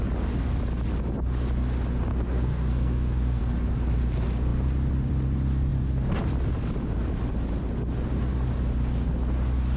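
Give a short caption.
Small inflatable boat's outboard motor running steadily under way.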